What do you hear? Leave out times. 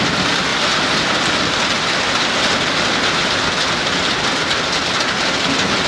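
Heavy rain falling steadily.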